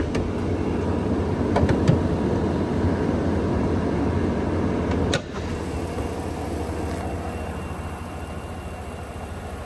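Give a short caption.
The 2016 Cadillac Escalade's 6.2L V8 idling steadily with a low hum.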